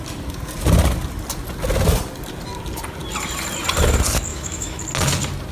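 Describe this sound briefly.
Budgerigars calling now and then: a few short chirps among brief rustling bursts.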